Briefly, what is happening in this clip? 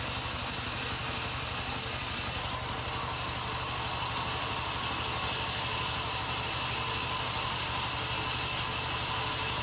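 Vertical band saw running steadily and ripping a log lengthwise: a constant machine drone with the hiss of the blade in the wood.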